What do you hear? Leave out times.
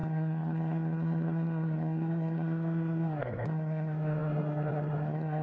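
Suzuki GSX-R600 sportbike's inline-four engine being ridden through bends, its revs rising and falling with throttle and gear changes.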